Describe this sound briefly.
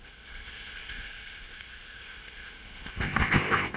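Skis sliding and scraping over packed snow on a downhill run: a steady hiss.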